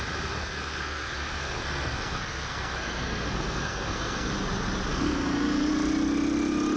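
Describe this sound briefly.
Motorcycle engine under way.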